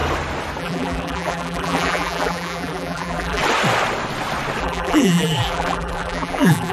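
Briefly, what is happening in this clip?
Rough sea: waves and water splashing around a small wooden rowboat, with wind, coming in repeated swelling surges.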